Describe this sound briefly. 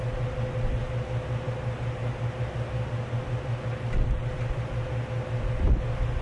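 Steady hum of a running electric fan: a constant whine over a low rumble, with a few faint taps.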